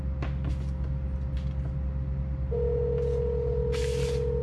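Telephone ringback tone heard over a phone's speaker: after a pause, one steady ring of about two seconds begins past the middle. The outgoing call is still ringing and has not been answered. A steady low hum runs underneath, with a brief hiss near the end.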